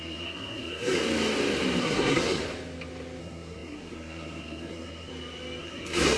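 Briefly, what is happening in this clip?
Compact track loader with a forestry mulcher head.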